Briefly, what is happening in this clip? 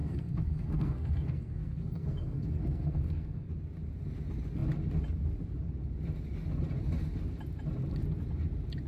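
Steady low rumble of a car's engine and road noise heard from inside the cabin while driving.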